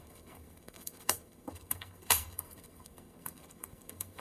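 Plastic wire-harness connectors being handled and pushed into sockets on a Husqvarna Viking Designer SE sewing machine's motherboard: scattered small ticks, with two sharper clicks a little over a second in and about a second later.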